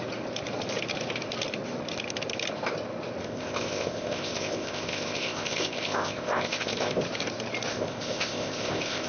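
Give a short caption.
Fast typing on a slim computer keyboard: a continuous run of light key clicks, with a few sharper, louder taps among them.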